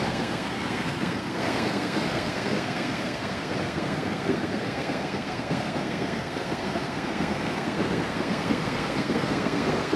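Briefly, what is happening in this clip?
Ocean surf: waves breaking and washing up the beach in a steady rush of noise.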